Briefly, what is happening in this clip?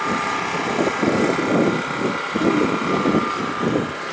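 A steady mechanical hum with a few irregular knocks and rustles over it.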